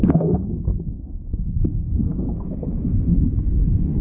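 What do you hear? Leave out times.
Muffled underwater noise through a submerged camera.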